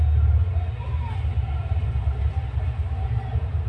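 A low, steady rumble, strongest in the first second.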